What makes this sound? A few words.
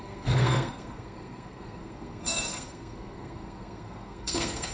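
knock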